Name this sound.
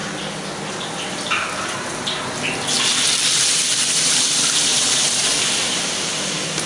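frying chicken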